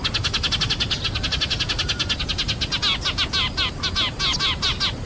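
A flock of Eurasian tree sparrows chirping rapidly and without a break, about eight chirps a second, some longer falling chirps in the middle. This is the sparrow flock call played as a lure to draw a flock in.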